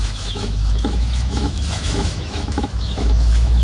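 Six-week-old puppies giving short play growls and yips as they tug together at a plastic sheet.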